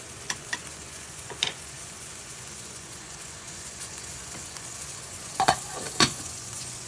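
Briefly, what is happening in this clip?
Onions and bacon sizzling in a frying pan while being stirred with a wooden spatula.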